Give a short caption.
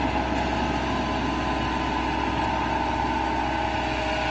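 Farm tractor's diesel engine running steadily while working a field.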